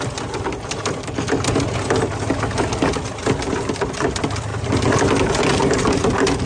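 Golf cart driving over rough grass and dirt: a steady low motor hum with a fast clatter of rattles and knocks from the cart jolting over bumps, busier and louder from about four and a half seconds in.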